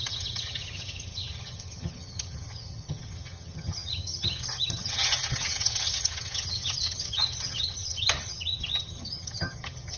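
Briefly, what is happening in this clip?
Whole spices (bay leaf, dried red chillies, star anise, cloves and peppercorns) sizzling in hot fat in a stainless steel saucepan as they are tempered, stirred with a silicone spatula.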